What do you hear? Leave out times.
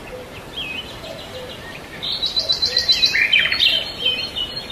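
Songbirds singing: repeated chirps, warbled phrases and fast trills.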